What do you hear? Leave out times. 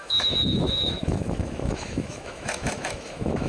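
Distant voices and footfalls on dirt, with scattered light clicks.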